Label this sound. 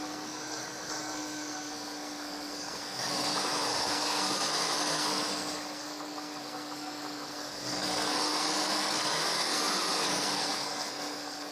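car engine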